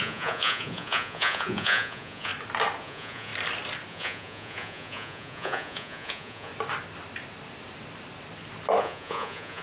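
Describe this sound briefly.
Handling noise as a rubber band is slipped off a rolled fabric holster with a nylon webbing strap and the holster is unrolled.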